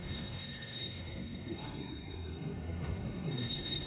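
Altar bells rung at the elevation of the host during the consecration: a cluster of small bells gives a high, shimmering ring in two bursts, one just at the start and another about three and a half seconds in.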